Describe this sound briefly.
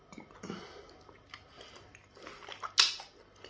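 Close-up wet eating sounds of pounded yam fufu with black soup eaten by hand: irregular sharp mouth smacks and squelchy chewing.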